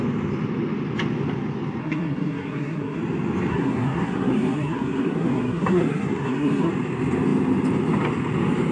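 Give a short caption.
JCB 3DX backhoe loader's diesel engine running steadily.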